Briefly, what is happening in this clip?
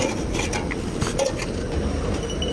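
Single-burner gas stove running steadily under a hammered iron wok.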